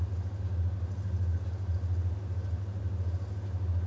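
A steady low hum with faint hiss, unchanging throughout: background room or equipment noise with no one speaking.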